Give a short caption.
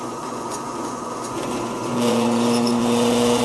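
Drill press motor humming steadily as a twist bit drills through the steel spatula blade.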